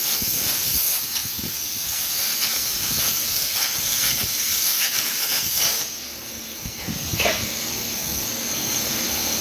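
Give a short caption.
Plasma arc of a StyleCNC STP1530R CNC plasma cutter cutting metal plate.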